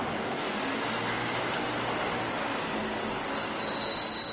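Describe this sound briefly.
Lamborghini Aventador's 6.5-litre V12 revving.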